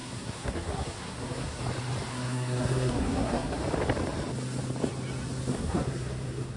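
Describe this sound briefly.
A Skeeter center-console boat running at speed, its engine drone under heavy wind noise on the microphone.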